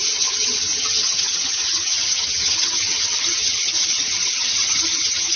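Tap water running steadily into a bathroom sink, a constant hiss.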